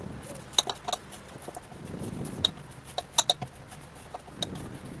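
Wheat-flour dough being kneaded by hand in a steel bowl: soft pressing and rubbing in a few swells, with a scatter of sharp clicks and taps against the metal.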